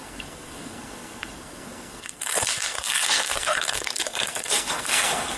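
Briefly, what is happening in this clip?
Sticker-sheet packaging crinkling and rustling as the sheets are unwrapped and handled.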